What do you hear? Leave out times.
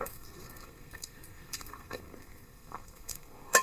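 Close-up chewing and mouth sounds of a person eating fried rice with egg by hand, with scattered clicks as the fingers gather rice on a steel plate.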